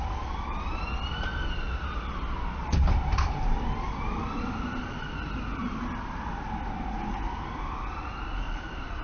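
A siren wailing, its pitch slowly rising and falling about once every four seconds. Two sharp knocks come close together a little after two and a half seconds in.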